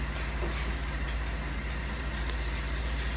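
Steady low hum with no distinct events; the thin stream of sauce from the squeeze bottle makes no sound that stands out.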